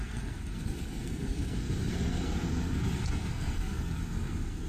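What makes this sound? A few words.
traffic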